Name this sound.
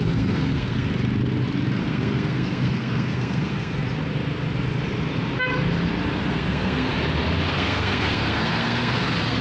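motorcycle traffic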